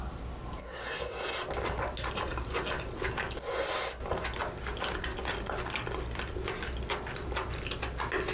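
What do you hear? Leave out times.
Chopsticks and a metal spoon clicking and scraping against a glass bowl as noodles in a thick spicy sauce are stirred, with chewing between the clinks.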